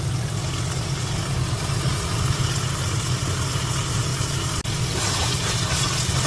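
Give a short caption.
Mutton and fenugreek curry sizzling and bubbling in a pan while a spatula stirs it, over a steady low hum.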